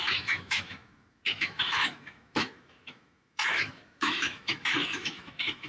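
Computer keyboard typing: several quick runs of keystrokes with short pauses between them.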